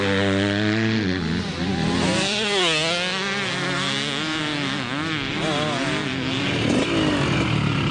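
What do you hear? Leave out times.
Two-stroke motocross bike engines revving on the track, the pitch rising and falling again and again as the throttle is opened and shut.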